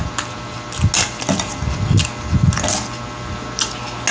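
A person eating close to the microphone: chewing and lip smacks with a few sharp clicks, the loudest about a second in and near the end.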